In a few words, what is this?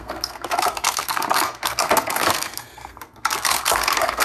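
plastic packaging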